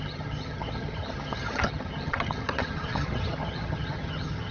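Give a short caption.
Outdoor cooking over a wood fire.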